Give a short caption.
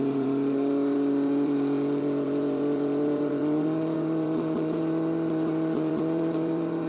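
Fire-sport portable pump engine running at full revs while pumping water to the hose jets.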